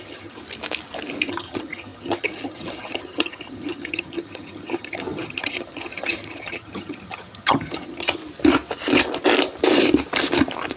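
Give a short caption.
Close-miked chewing and crunching of fried potatoes and grilled meat, with wet mouth sounds.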